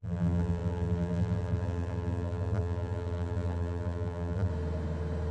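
Kubota DC-70 Plus combine harvester's diesel engine running steadily, with a steady higher hum over the low engine note; it comes in after a momentary gap just after the start.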